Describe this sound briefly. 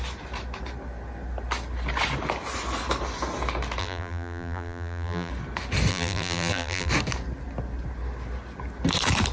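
Crinkling and rustling of MRE packaging, a cardboard carton and plastic pouch, being handled.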